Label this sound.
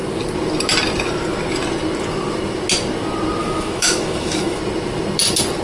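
spoon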